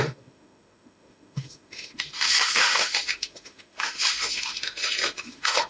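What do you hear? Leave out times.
Trading cards and a card pack wrapper handled by hand.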